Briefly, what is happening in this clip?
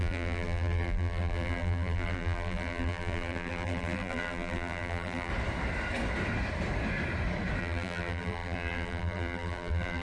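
Container wagons of an intermodal freight train rolling past on steel wheels: a steady heavy rumble, with scattered clicks over the rails and a wavering higher squeal from the wheels.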